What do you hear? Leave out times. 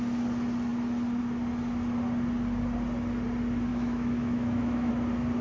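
A steady machine hum over a background hiss.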